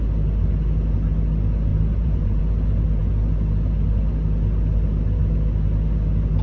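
Komatsu 210 excavator's diesel engine running steadily at an even, unchanging speed, heard from inside the operator's cab.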